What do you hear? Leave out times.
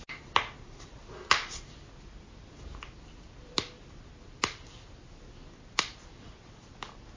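Human joints cracking, knuckles among them.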